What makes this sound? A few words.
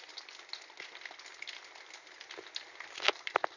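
meltwater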